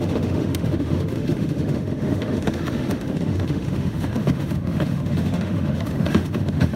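Hard plastic wheels of a Step2 push car rolling over a concrete sidewalk: a steady low rumble with scattered sharp clicks and knocks.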